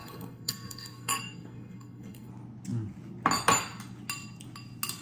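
Metal spoons clinking and scraping in cereal bowls as two people eat: irregular sharp clinks, several with a brief ring, the loudest a pair about three and a half seconds in.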